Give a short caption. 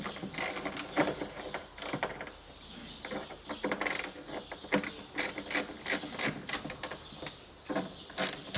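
Hand ratchet clicking in quick runs with pauses as the three mounting bolts of a car's rear door lock mechanism are tightened into the door's edge.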